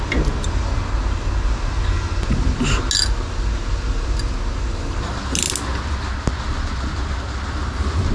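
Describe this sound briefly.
A steady low hum with a few light metallic clicks and clinks from pump parts being handled and set in place.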